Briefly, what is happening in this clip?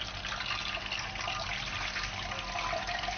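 Tap water running onto boiled instant noodles and sausage pieces in a metal strainer, splashing through the noodles into the sink as fingers rinse and toss them.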